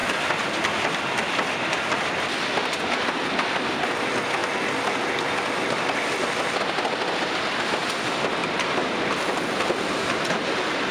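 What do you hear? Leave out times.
Steady, even noise of veneer-line machinery running: belt conveyors carrying freshly clipped sheets of veneer from the clipper toward the stacker, with faint scattered ticks.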